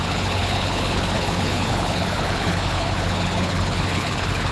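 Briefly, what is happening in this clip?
Steady low rumble of a large engine running, as of a truck or heavy machine, over general street noise.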